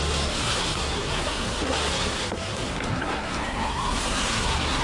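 Wind rumbling and hissing over an action camera's microphone, with a faint whine rising in pitch through the middle and one sharp click about two and a half seconds in.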